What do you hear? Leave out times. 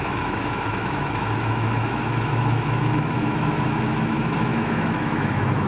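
Diesel engines of Scania fire trucks idling steadily at the kerb.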